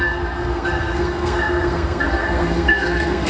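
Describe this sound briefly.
Ferromex GE ES44AC diesel-electric locomotives hauling an intermodal train approach and pass: a low diesel engine drone grows steadily louder.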